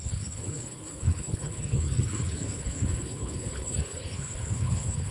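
Wind rumbling and buffeting on the microphone, with a steady high-pitched insect trill behind it and a few faint short rising chirps.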